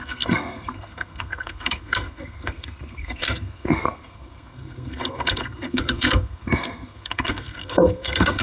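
Irregular small clicks and scrapes of a metal hex key prying and picking at the broken white plastic security disc inside a Ford Focus Mk2 bonnet lock cylinder.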